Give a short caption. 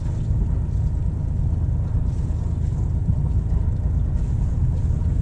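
Sailboat's inboard engine running steadily at low speed during a slow docking manoeuvre, heard as a low, even rumble.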